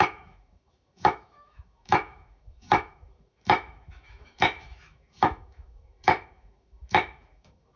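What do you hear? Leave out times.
Large knife slicing through a cucumber onto a wooden cutting board.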